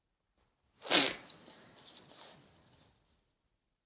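A person sneezing once, sharply, about a second in, followed by a few fainter sounds.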